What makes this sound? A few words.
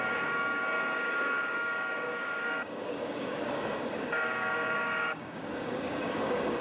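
train horn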